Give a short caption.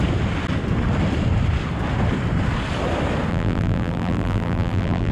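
Steady wind buffeting the microphone, over the wash of surf.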